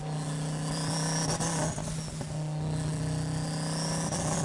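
Twin-turbo Audi R8 V10 running steadily as the car drives along a wet road.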